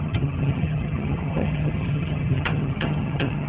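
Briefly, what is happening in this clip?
Car driving, heard from inside the cabin: a steady low rumble of engine and road noise.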